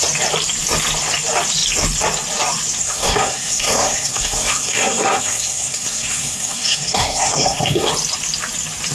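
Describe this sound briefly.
Zucchini and bell pepper slices sizzling in oil in a frying pan.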